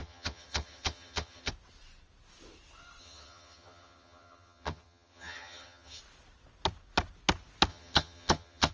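Wood knocking on wood: a notched piece of stripped timber being tapped in as a wedge between the legs of a pole table. Sharp knocks about three a second, a run of about six near the start, one on its own midway, and about nine more near the end.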